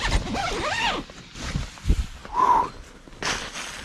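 A short laugh, then the zipper of an insulated tent's door being pulled open in a few rasping strokes.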